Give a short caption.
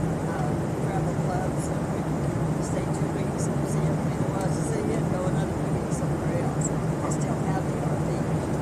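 Steady drone of an airliner cabin in flight: a constant low engine hum and air rush, with muffled, indistinct conversation underneath.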